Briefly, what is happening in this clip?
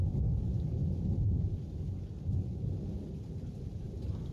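A long roll of thunder rumbling deep and low.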